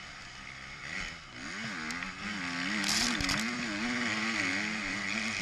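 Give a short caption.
Motocross bike engine heard from a camera mounted on the bike, revving up and falling back again and again as the rider accelerates and shifts, over a constant rushing hiss.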